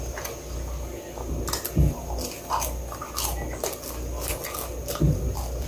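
A person chewing a mouthful of pizza crust: faint, irregular wet mouth clicks and smacks over a low steady hum.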